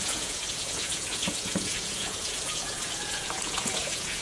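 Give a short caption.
Steady sizzling hiss of fish frying in oil in a wok.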